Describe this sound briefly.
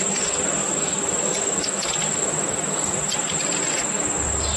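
A small knife peeling raw potatoes in a spiral, giving soft scrapes and scattered small clicks, over a steady high-pitched insect buzz. A few short chirps come through now and then.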